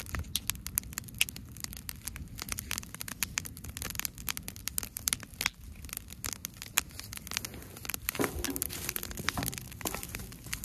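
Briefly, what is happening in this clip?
Newly lit wood fire catching in a metal fire ring, crackling with dense, irregular snaps and pops.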